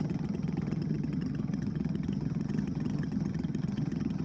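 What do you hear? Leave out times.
Engine of a 116-inch Skywing NG radio-controlled aerobatic airplane running steadily at idle.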